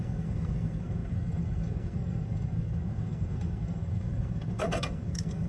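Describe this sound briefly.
Metallic clicks and clinks of a wrench working the nut on a water heater's gas-tube fitting at the gas control valve.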